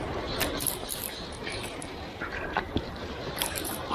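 Stream water running, with a few short splashes and knocks.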